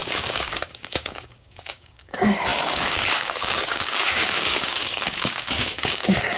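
Small clear plastic bags of square resin diamond-painting drills crinkling as they are handled and sorted, with a short lull and a single click about a second in.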